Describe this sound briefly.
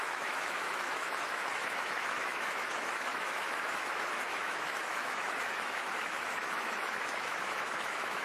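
Audience applauding: a dense, steady round of clapping that holds at an even level.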